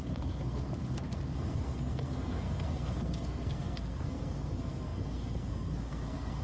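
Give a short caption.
Road vehicle driving along: a steady low engine and road rumble.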